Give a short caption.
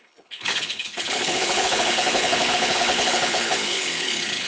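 Kawasaki F7 175cc two-stroke dirtbike being kick-started: about five kicks.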